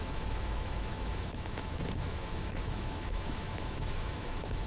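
Computer keyboard being typed on: about a dozen irregular key clicks, starting about one and a half seconds in, over a low steady background hum.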